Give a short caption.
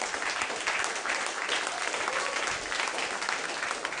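Scattered applause from an audience: many separate hand claps over a low murmur.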